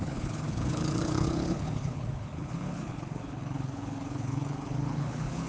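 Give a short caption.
Single-cylinder engine of a 2016 TVS Apache 180 motorcycle, heard from a distance, revving up and dropping back again and again as it accelerates and slows through a tight-turn course.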